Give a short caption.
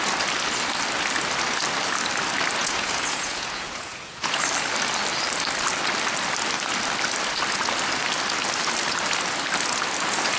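Rain-like steady hiss dotted with many fine ticks, like drops pattering on a surface.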